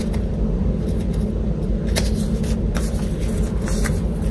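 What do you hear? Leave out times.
A stack of thin sticker sheets leafed through one by one by hand: soft paper flicks and rustles, many small clicks spread throughout, over a steady low hum.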